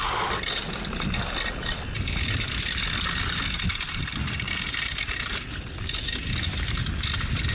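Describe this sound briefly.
Mountain bike riding down a dirt and stony downhill trail, heard through a GoPro action camera: tyres rolling and crunching over gravel and rocks, with constant clattering and rattling from the bike.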